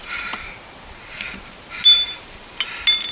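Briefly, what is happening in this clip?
Metal climbing gear (carabiners and cams) clinking and jangling in irregular bursts of sharp clicks and short high rings as the climber moves up the crack and cleans the protection.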